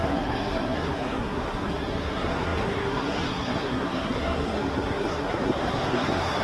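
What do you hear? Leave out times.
Steady loud jet roar and whine of a C-17 Globemaster III running on the ground.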